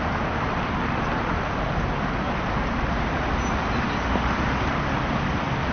Ligovsky Ave, Sankt-Peterburg, Russia - Walking along Ligovksy Avenue
Walking along Ligovksy Avenue in the afternoon with a Zoom H4N Pro, recording traffic, passersby and shops holding horizontally pointing in front of me
Северо-Западный федеральный округ, Россия, November 2019